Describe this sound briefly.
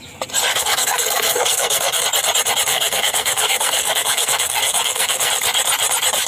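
A rusty steel chaff-cutter blade being scrubbed rapidly by hand with an abrasive to take off the rust: a dense, scratchy rasping of quick back-and-forth strokes.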